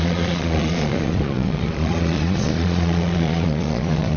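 Monster truck engine running loud, its low pitch holding steady and shifting slightly up and down.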